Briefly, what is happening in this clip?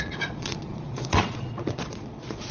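Basketball dribbled on a concrete driveway.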